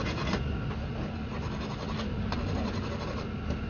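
Steel hand file scraping across an aluminium engine case cover in a few irregular strokes, filing a welded build-up flat.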